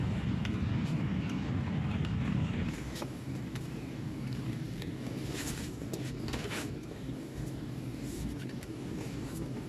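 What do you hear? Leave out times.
Airliner cabin noise: the steady rumble of the jet in flight during descent, which gives way abruptly to the lower, steady hum of the cabin on the ground, with scattered clicks and knocks from passengers moving about and getting off.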